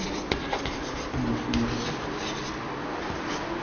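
Chalk writing on a blackboard: a run of faint, short scratching strokes as a word is written.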